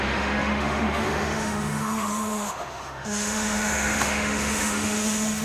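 A child's voice making a steady, low-pitched truck-engine noise while pushing the toy truck along the carpet, breaking off briefly midway and then carrying on.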